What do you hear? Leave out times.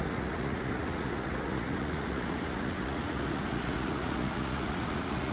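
Kivach waterfall and its rapids: a loud, steady rush of white water tumbling over rock.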